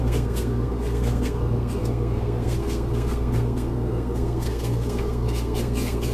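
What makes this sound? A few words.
charcoal drawing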